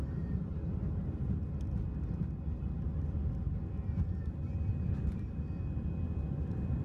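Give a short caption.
Airliner cabin noise heard from a window seat.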